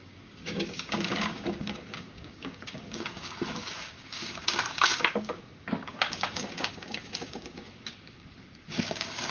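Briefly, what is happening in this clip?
Marinated fish being pressed by hand into a clear plastic jar: the thin plastic crackles and knocks in irregular bursts, with scattered sharp clicks.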